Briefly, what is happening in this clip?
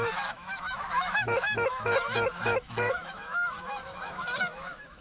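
Canada geese honking: many short honks, one after another.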